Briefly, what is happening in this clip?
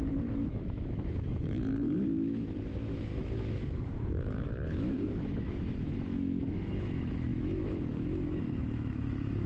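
Kawasaki KX motocross bike's engine heard on board while riding a dirt track, the revs climbing and dropping again and again through corners and gear changes. Several stretches are held at high revs, with a steady rush of wind over it.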